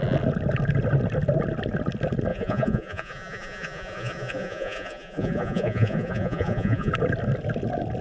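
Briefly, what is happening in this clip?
Scuba breathing heard underwater through the regulator, about four breaths.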